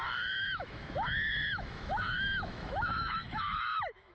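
A slingshot-ride passenger screaming in a string of about six short, high-pitched shrieks, each rising and then falling in pitch, as the capsule is flung into the air. Low wind rumble runs underneath.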